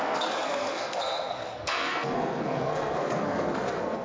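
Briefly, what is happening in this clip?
Skateboard wheels rolling on a concrete floor.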